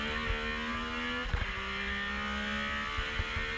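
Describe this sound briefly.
Metro 6R4 rally car's 3.0-litre V6, heard from inside the cockpit, revving hard and changing up through the gears again and again, each gear a rising pitch cut short by the shift.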